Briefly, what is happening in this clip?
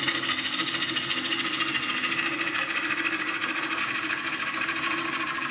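Bowl gouge cutting a large spinning green elm bowl on a wood lathe: a fast, rattling cutting noise with ringing tones that slide downward in pitch.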